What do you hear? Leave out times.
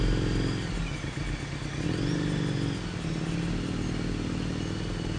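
Motorcycle engine running at low revs while the bike is ridden slowly, its note rising and falling gently.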